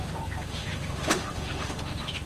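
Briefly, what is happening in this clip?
A wooden ladle scooping boiled snails out of water in a clay pot.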